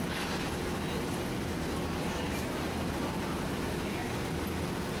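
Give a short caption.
Steady low rumble of room noise in a large indoor arena, with no distinct separate sounds standing out.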